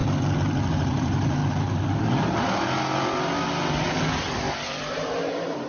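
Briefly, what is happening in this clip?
Supercharged V8 engine of a front-engine dragster idling steadily.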